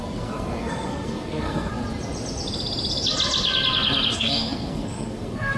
Ottignies-Louvain-la-Neuve, Belgique - One hour in the crazy life of a dung
Process is simple. I was walking in the Lauzelle forest. I found the place uninteresting mainly because of the quite crowded people here, and also the motorway far distant noise. But, wind in the trees was beautiful. I encontered an horse and... a big dung fall onto the ground. The flies went immedialtly on it. I put the two microphones into the hot poop and all was made, that's all I can say. It's like that, on a hot and lazy public holiday, walkers saw a stupid guy recording a dung during an hour !